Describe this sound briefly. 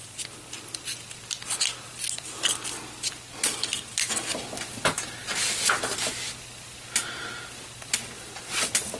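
Plastic joints and parts of a Transformers Studio Series Leadfoot action figure clicking and snapping as it is handled and transformed. The clicks are sharp and irregular, of uneven loudness.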